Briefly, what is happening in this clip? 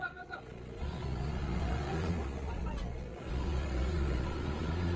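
Off-road 4x4 jeep's engine revving hard and easing off again and again as it is driven over rough, muddy ground, the pitch climbing and dropping with each burst.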